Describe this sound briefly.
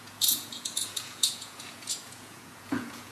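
Small plastic LEGO pieces clicking and rattling against each other as they are handled, in a few short bursts.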